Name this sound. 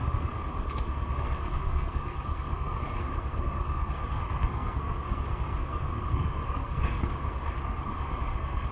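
boat engine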